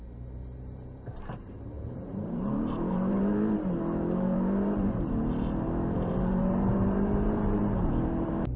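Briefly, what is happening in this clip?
Honda Accord Sport's 2.0-litre turbocharged four-cylinder engine heard from inside the cabin, accelerating hard on a drag-strip run.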